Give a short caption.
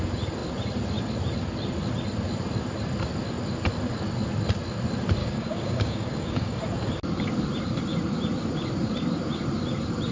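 Insects droning and chirping: a steady high-pitched whine under a fast, regular train of chirps.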